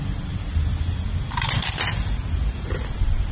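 A bite into a crispy fried cod-skin cracker (kerupuk kulit ikan): a quick cluster of crunches about one and a half seconds in, lasting about half a second.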